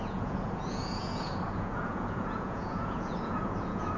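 Birds calling: one short, high, arched call about a second in, then a faint, level, held note through the last two seconds, over a steady low background rumble.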